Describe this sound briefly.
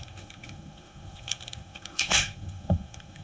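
Brass parts of a Schlage knob lock clicking and clinking as they are handled and fitted together by hand.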